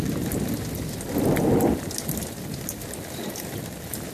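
Raindrops pattering into puddled water on wet wooden deck boards, heard as scattered sharp ticks, over a low rumble of thunder that swells about one and a half seconds in.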